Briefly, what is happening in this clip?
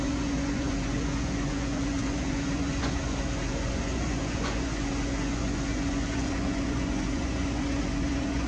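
Diesel engine of paving heavy equipment running steadily, a constant low drone with a strong steady hum.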